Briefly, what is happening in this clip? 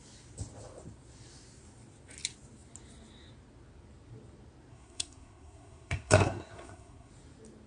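Scattered small clicks, snips and rustles of hands working craft materials, setting cut bouquet flowers in place with glue.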